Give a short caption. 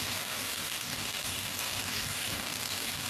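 Potatoes, shimeji mushrooms and minced meat sizzling in a nonstick frying pan as they are stir-fried and turned with chopsticks.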